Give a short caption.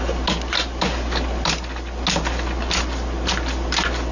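Typing on a computer keyboard.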